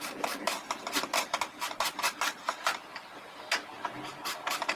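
Unripe green mango being shredded on a plastic julienne grater, pushed across the blades in quick repeated strokes, about five a second, with a short pause a little after the middle.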